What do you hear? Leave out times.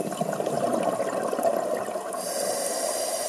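A scuba diver breathing through a regulator underwater.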